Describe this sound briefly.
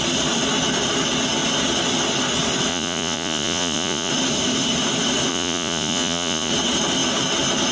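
Handheld torch flame hissing steadily as it is passed slowly over wet acrylic paint to raise silicone cells.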